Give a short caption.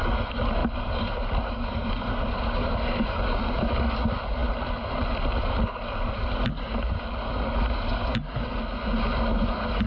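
Dog sled running over a groomed snow trail: a steady hiss and scrape of the runners on the snow, with wind on the microphone and a few sharp knocks from the sled.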